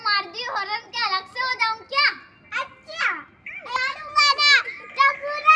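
Young children talking and laughing in high-pitched voices, in quick, closely spaced syllables.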